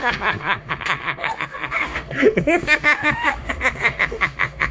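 Laughter: a fast run of short repeated pulses.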